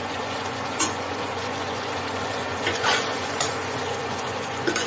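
A steel spoon stirring keema and onions frying in oil in a stainless pressure cooker, over a faint steady sizzle. The spoon knocks or scrapes against the pot a few times as sharp clicks.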